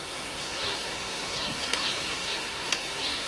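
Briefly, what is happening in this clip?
Sections of a roubaisienne fishing pole scraping and clicking against each other as they are handled and slid apart, a few separate scrapes, over scattered short bird chirps.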